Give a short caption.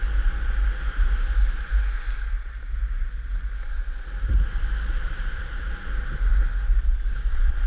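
Wind buffeting a helmet-mounted GoPro Hero3 Black as the skier moves downhill, a steady low rumble, with the hiss of skis sliding over groomed snow.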